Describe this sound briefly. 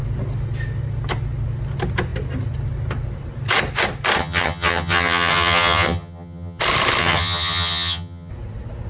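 Ratchet wrench on an extension and 10 mm socket working the battery hold-down bracket bolt.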